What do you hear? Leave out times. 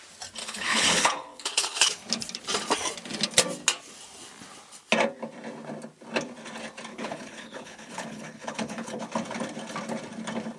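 Portable sheet-metal wood stove and its chimney pipe sections clanking and scraping as they are handled and fitted together, in an irregular run of knocks and rubbing noises with brief pauses.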